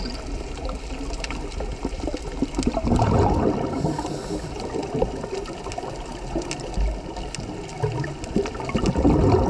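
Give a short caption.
Underwater sound of a scuba diver breathing through a regulator.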